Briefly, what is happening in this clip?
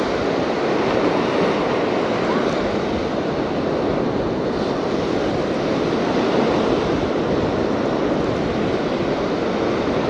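Steady rush of ocean surf breaking on a sandy beach, an even wash with no pauses.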